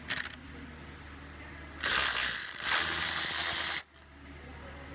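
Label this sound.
cordless ratchet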